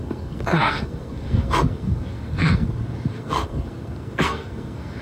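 A man's hard, short exhales in a steady rhythm, one with each push-up, about one a second, six in all.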